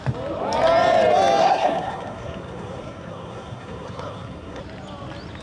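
A sharp crack of a baseball bat striking the pitched ball, with a smaller, lower knock just after it. About a second later a crowd of voices rises briefly for about a second and then fades to faint chatter.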